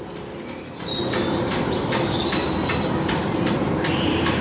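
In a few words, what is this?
bird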